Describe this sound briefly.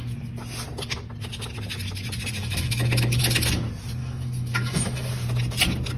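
Hand work on a quick-change rear end at the pinion: metal clicking and scraping.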